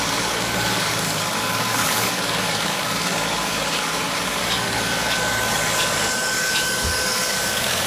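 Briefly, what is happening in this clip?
Neato robot vacuum running while it cleans a fabric sofa seat: a steady whirr of its suction fan and brushes.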